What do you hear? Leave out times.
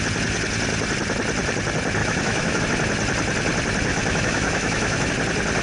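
Helicopter in flight, heard from on board: rotor blades chopping in a rapid, continuous pulse over the engine, with a steady high whine.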